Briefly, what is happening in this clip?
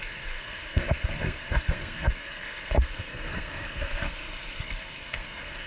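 Small mountain stream rushing steadily over rocks.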